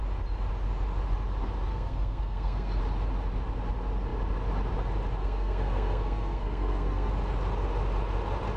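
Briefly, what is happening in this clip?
Class 35 Hymek diesel-hydraulic locomotive, its Maybach V16 engine running steadily as it draws a train of coaches in and passes close by.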